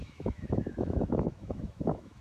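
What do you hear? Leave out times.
Wind buffeting the microphone in irregular gusts.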